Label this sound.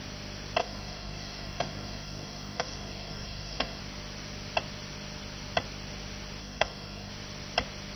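ticking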